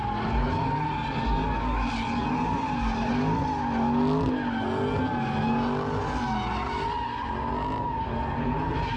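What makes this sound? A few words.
car tires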